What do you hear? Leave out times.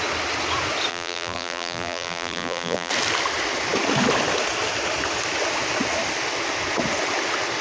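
A hooked fish splashing and thrashing at the water's surface as it is played on rod and line and brought into a landing net.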